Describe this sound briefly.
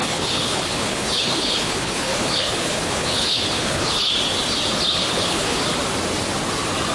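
Small birds chirping again and again, short high chirps coming in quick clusters over a faint steady hiss.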